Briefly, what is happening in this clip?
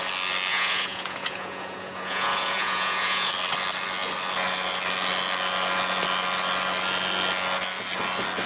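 Thickness planer running, with a steady motor hum under the noise of its knives cutting boards fed through it. The cutting noise dips briefly several times as one pass ends and the next begins.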